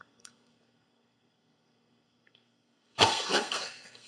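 A few faint clicks, then about three seconds in a sudden loud cough that blows a mouthful of dry ground cinnamon out of a girl's mouth. More coughs follow near the end. This is the typical choking reaction of the cinnamon challenge.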